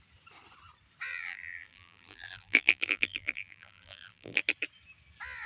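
Caged francolin (teetar) giving harsh calls: a single call, then a fast run of loud sharp notes about halfway through, a few more notes shortly after, and another call near the end.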